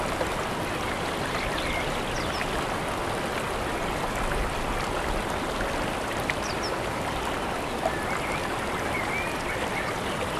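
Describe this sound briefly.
Mountain stream running steadily, a continuous rush of water, with a few faint bird chirps now and then.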